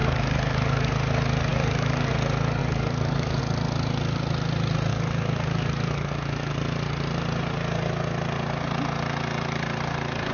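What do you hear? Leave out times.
Snow blower engine running steadily under load as it clears snow and throws it out of the chute.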